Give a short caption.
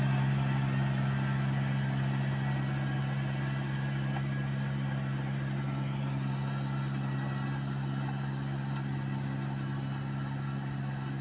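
Ride-on rice transplanter's engine running steadily while it plants rows of rice seedlings, growing gradually fainter as the machine moves away.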